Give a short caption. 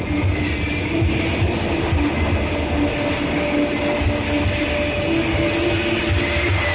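Jet fighter noise.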